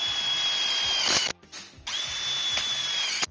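Cordless drill-driver whining in two steady runs of about a second and a half each, dipping slightly in pitch as each stops. It is driving 16 mm washer-head self-drilling sheet-metal screws into square steel tubing and its joint fittings.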